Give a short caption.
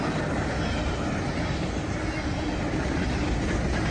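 Grain train's freight cars rolling past, wheels clicking steadily over the rail joints.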